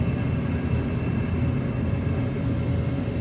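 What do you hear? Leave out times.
Steady low hum and rumble of supermarket background noise: open refrigerated display cases and air handling, with a couple of faint steady tones over it.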